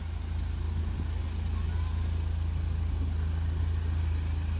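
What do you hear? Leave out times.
Engine of an eight-wheeled amphibious ATV running as it drives through river water, a steady low drone that holds an even pitch and level.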